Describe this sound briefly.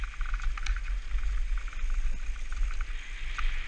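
Wind buffeting the helmet-mounted action camera's microphone as a mountain bike descends a dirt trail, over rapid ticking from the bike's freehub as it coasts.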